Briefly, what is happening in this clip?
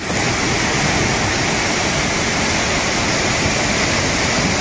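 Swollen river in flood.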